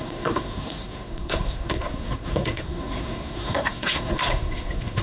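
Light, irregular clicks and small rattles of the plastic-and-metal disc loading mechanism and wiring connectors of an old Schneider CDP7000 CD player being handled and repositioned by hand, the sharpest click about four seconds in.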